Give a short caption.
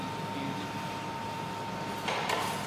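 A few light metallic clinks from hands working around a hand-cranked flywheel meat slicer and its tray.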